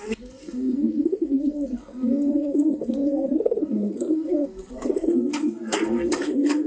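A loft of domestic pigeons cooing, many birds at once, their low coos overlapping without a break. A few sharp clicks and knocks come in near the end.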